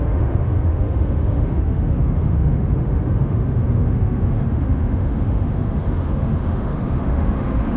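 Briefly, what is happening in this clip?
A Boeing 737-800's two CFM56-7B jet engines at takeoff thrust as the airliner lifts off and climbs away.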